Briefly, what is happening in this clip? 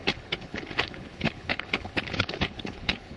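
Footsteps crunching on the loose stone ballast of a railway track, an uneven run of sharp gravel crunches at a walking pace.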